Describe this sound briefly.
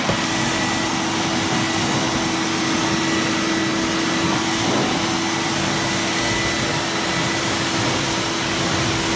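Zelmer Wodnik 5 Profi System (model 619.5.B51E) washing vacuum cleaner running steadily while its carpet-washing nozzle is worked over a rug. It makes an even rushing hum with a steady low tone and a faint high whistle.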